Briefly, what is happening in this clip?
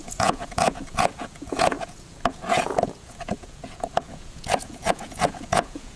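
Cleaver chopping red onions on a wooden cutting board.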